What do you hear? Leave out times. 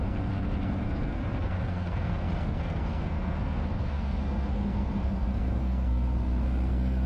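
Dune buggy engine running steadily as the buggy drives along, heard from down on its frame.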